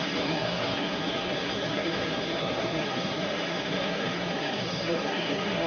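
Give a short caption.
Tour helicopter's turbine engine and rotor heard from inside the cabin: a steady, loud whine of many held tones over the rotor's noise.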